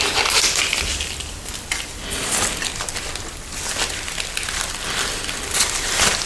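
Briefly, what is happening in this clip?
Crinkling and rustling as gloved hands handle paper tissue and small items, with many light clicks and taps.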